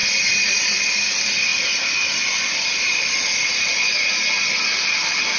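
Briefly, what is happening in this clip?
Bosch GWS 8-100 CE angle grinder fitted with a 7-inch circular saw blade, running steadily with a high-pitched whine as it is pushed along a rail, sawing through a board.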